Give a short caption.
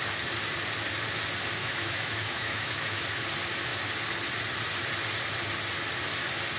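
Steady hiss with a low hum, unchanging throughout, as goat-meat curry cooks in an iron karahi over a lit gas burner.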